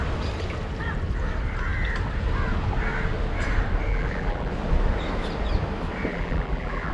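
Crows cawing over and over, several short harsh calls a second, over a steady low rumble.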